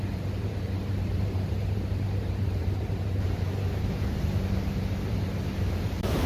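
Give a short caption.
Steady rush of fast-flowing river water, an even noise with a low rumble under it.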